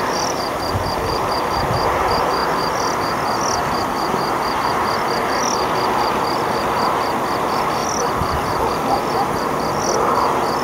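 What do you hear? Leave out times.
Steady distant aircraft engine noise from airliners taxiing on the airfield, with a cricket chirping in a fast, even rhythm throughout.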